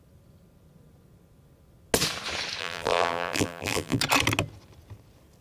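A single shot from a Bergara B14 HMR bolt-action rifle in 6.5 Creedmoor about two seconds in, with its report dying away over about a second, then a further knock, and a quick run of metallic clicks as the bolt is worked to eject the case and chamber the next round.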